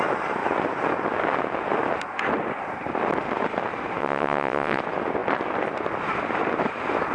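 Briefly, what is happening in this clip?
Wind buffeting the microphone of a camera moving along a road: a steady rushing noise with constant crackle.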